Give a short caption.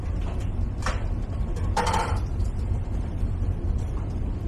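Steady low rumble of the ferry's engines heard on board.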